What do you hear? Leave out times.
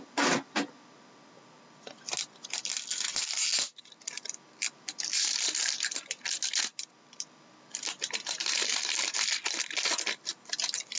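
Plastic shrink-wrap and wrapper crinkling and tearing in bursts.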